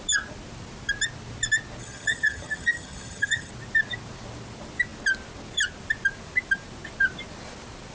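Marker squeaking on a glass lightboard while words are written: about twenty short, high squeaks in uneven groups.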